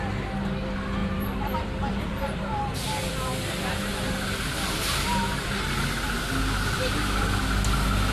Vereinigtes Königreich - Brighton, pier, dolphin race
At Brighton Pier, a full artificial amusement area - the sound of a man announcing and commenting a game called dolphin race.In the background the sounds of other venues on the fairground and an electric trolley passing by.
international city scapes - topographic field recordings and social ambiences
Brighton, UK, 4 October 2015